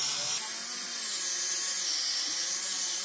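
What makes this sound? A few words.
angle grinder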